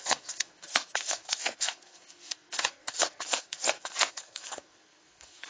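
Tarot deck being shuffled by hand: a quick run of crisp card snaps, about five a second, that stops about four and a half seconds in, followed by a few faint ticks.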